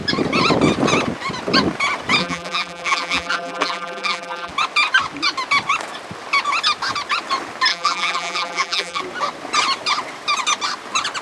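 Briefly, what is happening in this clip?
A flock of small sparrow-sized birds chattering, many short high chirps overlapping without a break.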